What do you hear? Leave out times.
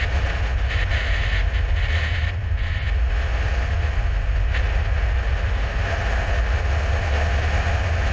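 A car driving, heard from inside the cabin: a steady low rumble of engine and tyres with road hiss above it.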